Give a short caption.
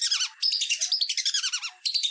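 Lesser whistling ducks calling.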